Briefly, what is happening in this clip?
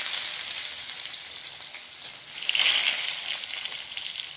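Peeled hard-boiled eggs frying in hot oil in a kadai: a steady sizzle that swells louder several times as the eggs go in and are moved about.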